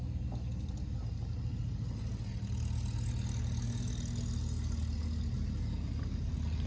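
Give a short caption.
Car engine running steadily under way, with road noise.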